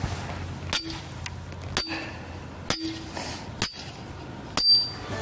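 Steel T-post being pounded into the ground: five sharp metallic clanks about a second apart, each ringing briefly.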